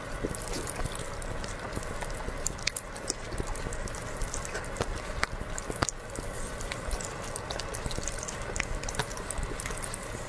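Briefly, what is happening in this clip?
Close-miked eating sounds: wet slurping and squishing of soft jelly desserts, with many small sharp clicks of mouth and fork against plastic cups.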